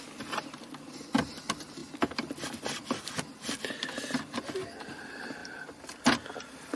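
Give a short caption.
Scattered small plastic clicks, taps and rubbing as a BMW E36's centre dashboard air vent housing is worked back into its opening in the dash, one corner first.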